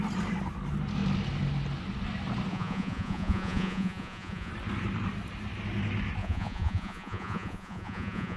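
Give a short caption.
Shar-pei puppies growling as they play over a toy.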